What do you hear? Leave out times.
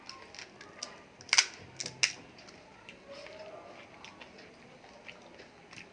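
Crisp, hollow pani puri (golgappa) shells cracking and crunching.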